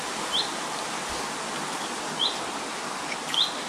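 A bird's short rising chirps, three in the space of a few seconds, faint over a steady outdoor hiss.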